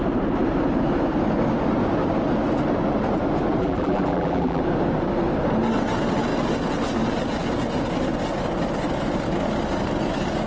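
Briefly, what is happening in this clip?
Class 73 electro-diesel locomotive running on its diesel engine as it moves past.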